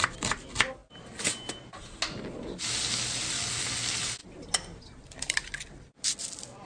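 Kitchen knife chopping onion on a cutting board, about four quick chops a second. Then bacon strips sizzling in a frying pan for about a second and a half, followed by scattered clicks and taps as an egg is cracked into a steel bowl, with a sharp tap near the end.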